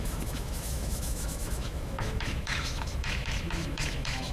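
Chalk writing on a blackboard. A soft scraping stroke comes first, then from about halfway a quick run of sharp taps as the chalk strikes the board, roughly three or four a second.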